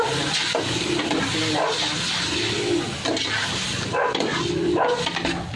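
Metal spatula stirring and scraping chicken pieces in a large aluminum pot. Dogs bark and yelp repeatedly in the background throughout.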